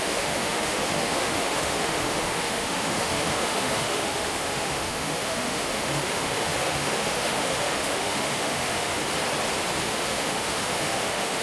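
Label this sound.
rain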